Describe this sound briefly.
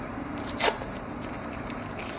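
Thin plastic film crinkling and scraping as individually wrapped cheese slices are peeled from their wrappers.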